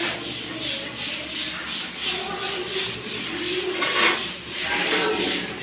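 Large ceramic wall tile being pressed and worked into a bed of combed tile adhesive, rubbing and scraping against the wet mortar and the edges of the neighbouring tiles in repeated short swishes.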